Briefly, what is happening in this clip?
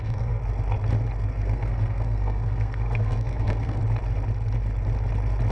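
Bicycle rolling over a wet brick-paved street, heard through a handlebar-mounted GoPro in its housing.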